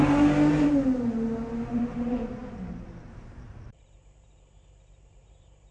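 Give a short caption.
A car engine revved hard.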